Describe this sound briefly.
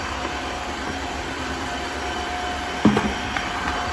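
Cordless wet-dry vacuum floor washer running steadily with a high whine as it is pushed across a laminate floor.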